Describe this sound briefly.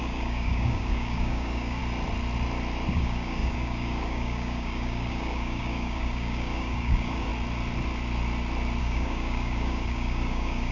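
Vacuum pump of a woodturning vacuum-chuck system running steadily with an even hum. Its exhaust is muffled by a rag stuffed into a PVC pipe fitting to cut down the noise.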